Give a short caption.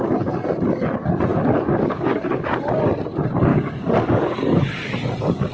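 Wind buffeting the microphone in uneven gusts.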